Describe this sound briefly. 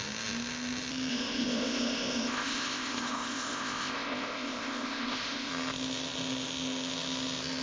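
Steel being MIG welded.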